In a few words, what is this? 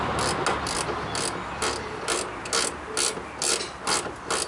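ratchet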